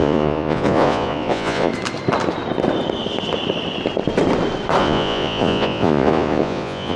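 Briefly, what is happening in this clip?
Fireworks going off: frequent sharp bangs of bursting aerial shells with crackling between them.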